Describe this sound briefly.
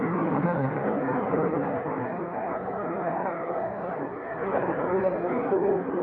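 Jet noise from a Eurofighter EF2000 Typhoon's twin Eurojet EJ200 turbofans during a display.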